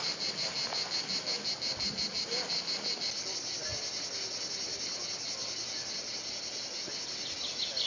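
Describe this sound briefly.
Steady, high-pitched chirring of insects in grassland.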